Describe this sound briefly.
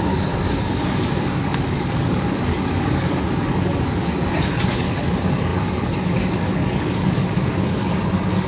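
A steady low rumble throughout.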